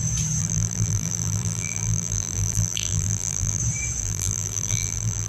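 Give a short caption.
Steady high-pitched drone of insects in the mangroves, over a low rumble.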